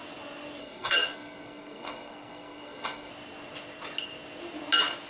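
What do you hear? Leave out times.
Metal teaspoon clinking against a glass bowl as milk is scooped out and stirred into a well of flour.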